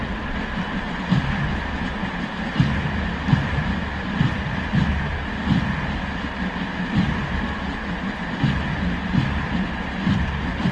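Steady roar of a large stadium crowd, with wind buffeting the microphone and a dull low thump recurring about every three-quarters of a second.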